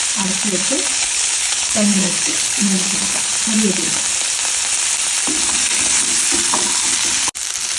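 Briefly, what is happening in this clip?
Chopped vegetables sizzling steadily in olive oil in a nonstick frying pan. A spatula scrapes and turns them now and then.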